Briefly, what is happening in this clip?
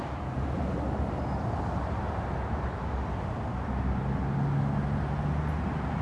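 A motor vehicle engine running close by over a steady outdoor noise bed.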